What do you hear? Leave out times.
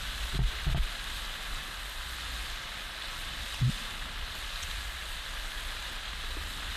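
Fish fillets frying in very hot oil in a cast-iron skillet over a campfire, a steady sizzle.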